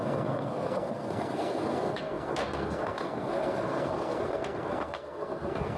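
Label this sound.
skateboard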